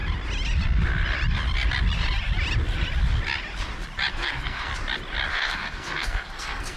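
A seabird colony calling: many short, overlapping squawks and cries, several a second, from birds flying low over the beach and water.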